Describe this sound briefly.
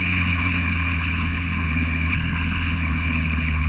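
YCF 125cc four-stroke pit bike engine at speed, heard from on board.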